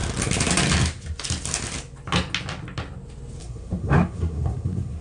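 A tarot deck being shuffled by hand, the cards flicking against each other: a long run of rapid card flutter in the first second, then shorter shuffles about two and four seconds in.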